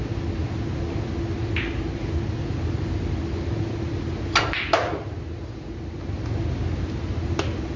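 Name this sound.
pool balls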